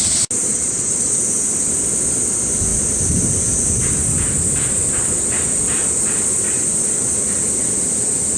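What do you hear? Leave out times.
A chorus of cicadas gives a steady, high-pitched shrill hiss.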